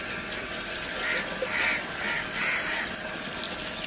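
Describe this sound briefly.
Short repeated bird calls.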